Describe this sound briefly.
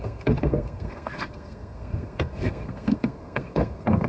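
Plastic trash-can lids and bins being handled: lids pulled off and set down, giving a run of hollow plastic knocks and clatters.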